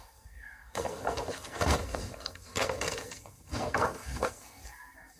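A few knocks and thumps with rustling from hands handling things close to the microphone; the loudest thump comes about one and a half seconds in.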